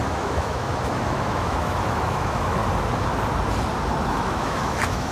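Steady outdoor background noise: a low rumble and hiss with no distinct events, and a faint click about five seconds in.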